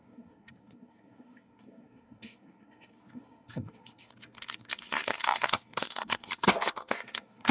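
Foil wrapper of a hockey card pack crinkling and crackling as it is pulled open by hand, for about four seconds in the second half, after a few light knocks.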